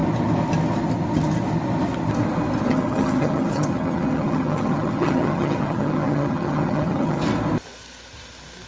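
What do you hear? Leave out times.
King prawns cooking on a bed of coarse salt in a lidded pot over a gas burner: a loud, dense sizzling hiss with scattered sharp ticks.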